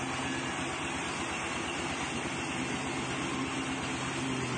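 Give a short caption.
Homemade diesel-driven band sawmill running steadily, its band saw cutting a teak log as the log is pushed through.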